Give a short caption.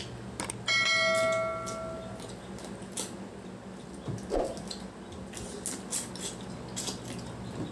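Eating a seafood boil: scattered short clicks and cracks of shells being handled and picked apart.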